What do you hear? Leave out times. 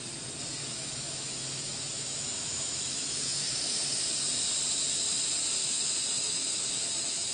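Toy RC quadcopter's small electric motors and propellers running in flight with a steady high-pitched whine.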